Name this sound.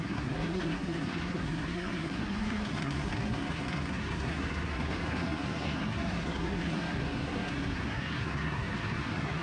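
tractor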